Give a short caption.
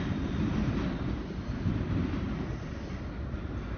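New York City subway train on the Seventh Avenue line running along the platform, wheels clacking over rail joints.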